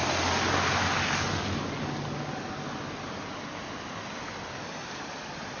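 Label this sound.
car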